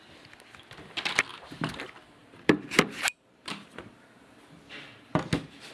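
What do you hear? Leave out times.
Irregular sharp knocks and bumps, several in quick pairs.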